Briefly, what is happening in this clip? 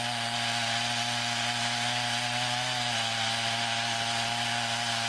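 Stihl 661 two-stroke chainsaw on an Alaskan chainsaw mill, running at full throttle while ripping a slab lengthwise through an oak log.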